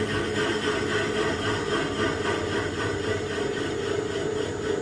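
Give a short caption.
RMT TGB14 CNC pipe-threading machine running.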